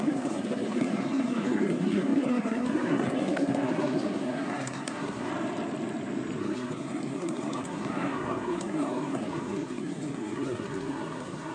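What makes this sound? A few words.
engine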